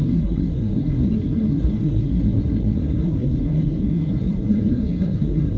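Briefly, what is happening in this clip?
Cabin noise of a jet airliner rolling along the runway: a steady, loud low rumble with a faint steady engine whine on top.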